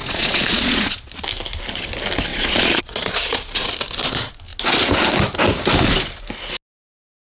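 A box cutter slicing through packing tape and cardboard along the seams of a large shipping box, then the cardboard lid being lifted and flexed. It is a dense, scratchy crinkling and tearing with short pauses, and it stops suddenly about six and a half seconds in.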